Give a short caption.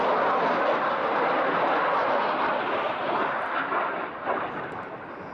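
Loud, continuous jet noise from a Eurofighter Typhoon's twin turbofan engines as the fighter flies overhead.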